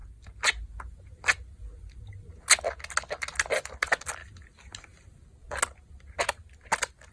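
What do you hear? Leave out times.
Wet hands rubbing a bar of Pears transparent soap in water, working up a thick lather: irregular sticky squelches and sharp wet clicks, with longer spells of busy rubbing.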